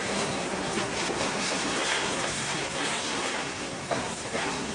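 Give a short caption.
Empty covered hopper cars of a freight train rolling past close by: steady wheel-on-rail rumble with the clickety-clack of wheels over rail joints, and brief high wheel squeals here and there.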